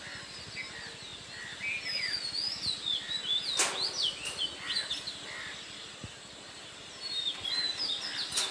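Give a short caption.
Small birds chirping and twittering in quick, repeated high notes.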